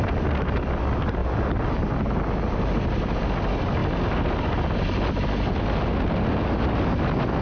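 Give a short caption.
Wind buffeting the microphone of a motorcycle riding at speed: a steady, dense rush of noise, heaviest in the low end, with the bike's running mixed into it.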